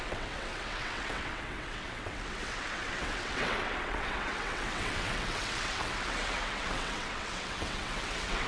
berlin: u-bahnhof schönleinstraße - empty station ambience
Berlin Schönleistr. U8 subway station, Sunday night, empty, a homeless person, city workers cleaning the station, train arrives at station. covid-19 wiped out most of the passengers in public transport these days
(Sony PCM D50, Primo EM172)